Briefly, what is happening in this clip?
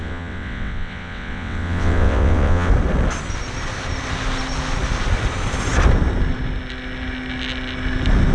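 Wind rushing over the microphone of a camera riding on a ParkZone T-28 Trojan foam electric RC plane in flight, swelling loudly a few times. Under it the plane's electric motor and propeller give a faint steady hum that comes and goes.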